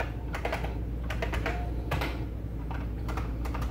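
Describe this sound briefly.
Computer keyboard keys being pressed, faint clicks in short irregular clusters.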